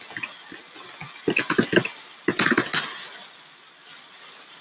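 Typing on a computer keyboard: a few scattered keystrokes, then two quick runs of keys about a second and a half and two and a half seconds in, entering a terminal command.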